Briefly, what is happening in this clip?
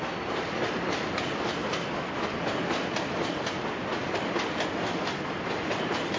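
R142A subway train pulling out of the station and passing close by, its wheels clicking quickly over the rail joints.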